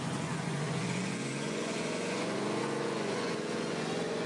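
Monster truck engine heard from inside its cab while driving, the revs climbing for about a second and a half, then dropping quickly a little past the middle and holding steady.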